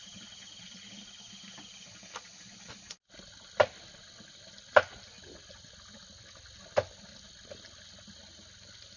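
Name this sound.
insects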